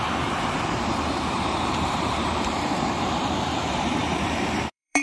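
Steady, even rushing noise with no distinct tones, which cuts off abruptly near the end.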